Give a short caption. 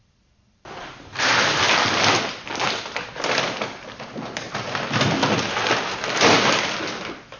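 A plastic water bottle set down on a wooden workbench with one short knock.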